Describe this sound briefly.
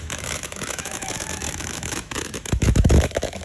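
Ground fountain fireworks hissing and crackling as they spray sparks.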